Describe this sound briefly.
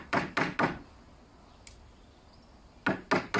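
Wooden mallet striking a chisel handle, driving the chisel into a wooden block.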